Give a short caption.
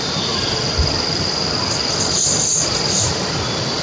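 Insects droning steadily on one high note.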